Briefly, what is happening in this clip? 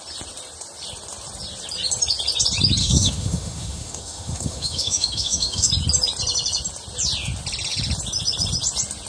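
European goldfinch singing.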